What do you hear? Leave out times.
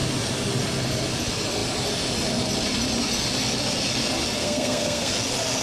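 Analogue model railway locomotives running on the track. Their small electric motors and wheels make a steady, unbroken running noise.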